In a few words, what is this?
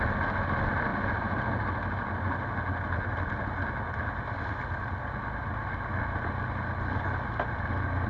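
ATV engine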